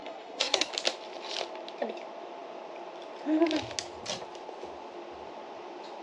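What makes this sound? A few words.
chip bag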